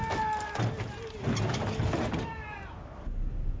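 A child's bike trailer clattering and scraping as it is shoved into a vehicle's cargo area, with a drawn-out squeak over the first two seconds or so; the loudest knock comes right at the start.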